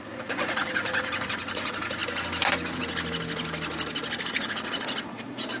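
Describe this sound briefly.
Japanese dozuki saw cutting a dovetail kerf into a wooden board.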